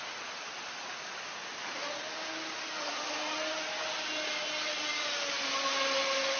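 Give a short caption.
Steady rush of fountain water.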